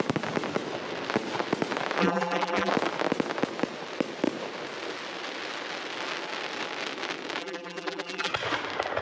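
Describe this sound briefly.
Fireworks crackling and banging: many sharp pops in dense volleys, with a few louder bangs among them.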